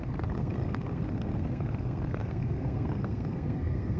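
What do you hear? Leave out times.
Helicopter cabin noise in flight: the engine and rotor drone steadily and loudly, strongest in the low range, with a couple of faint steady high whines above it.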